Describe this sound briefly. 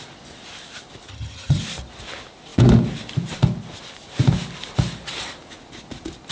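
Hands breading a batter-coated whole chicken in a stainless steel tray of dry crumbs: scattered wet squishes and light taps.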